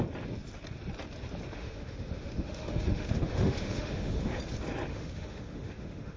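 Mountain bike riding fast down a dirt trail: wind buffeting the microphone over the rattle and knocks of the tyres and bike on the bumpy ground, easing off near the end.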